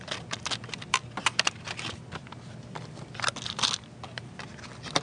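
Plastic-wrapped M&M's candy eggs in cardboard display trays being pushed and straightened on a store shelf: irregular light clicks and taps, with a crinkling, sliding rustle of plastic wrap about three seconds in.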